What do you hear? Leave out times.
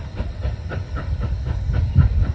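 Frisco 1630, a 1918 Baldwin 2-10-0 "Russian Decapod" steam locomotive, working as it pulls away.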